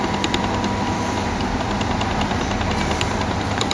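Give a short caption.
Steady machine hum over a low rumble, with scattered faint clicks.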